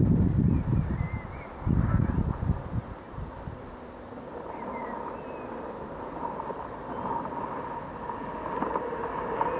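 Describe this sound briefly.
Longboard's urethane wheels rolling on rough asphalt, a steady noise growing louder as the board approaches.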